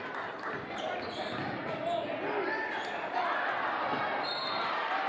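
Basketball game sounds in a gymnasium: a ball bouncing on the hardwood floor under many voices of the crowd talking, echoing in the large hall.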